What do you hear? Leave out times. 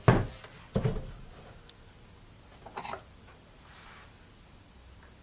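A heavy (about 5–6 lb) MorningStar TriStar MPPT 60 solar charge controller with a finned metal heat sink set down on a wooden workbench: three knocks in quick succession.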